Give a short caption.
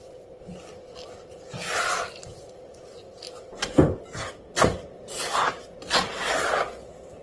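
Silicone spatula stirring and scraping a crumbly potato-and-flour dough around a glass bowl, in irregular scrapes with a few sharp knocks against the glass.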